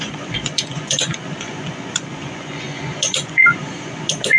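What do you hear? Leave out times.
Scattered light clicks and taps, quiet and irregular.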